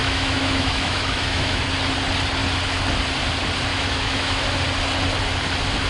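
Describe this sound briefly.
A boat's motor running steadily, a constant low hum with a steady tone above it, under an even hiss.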